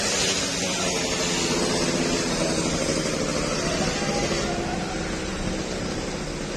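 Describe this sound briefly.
Street traffic: car engines running and passing close by, their pitch rising and falling.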